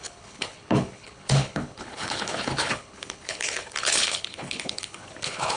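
Force of Will trading cards being flipped through, with two sharp card snaps early, then a stretch of crinkling from a foil booster-pack wrapper being handled.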